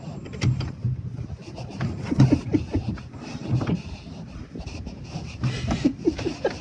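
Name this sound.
printer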